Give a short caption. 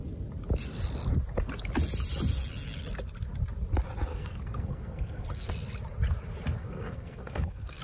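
Water splashing around a fishing kayak in several short spells, with scattered light knocks on the hull and gear, over a low rumble.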